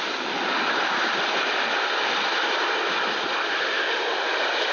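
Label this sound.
jet airliner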